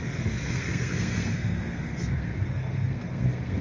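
Steady low rumble of distant road traffic.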